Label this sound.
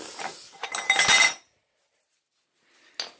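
hand tools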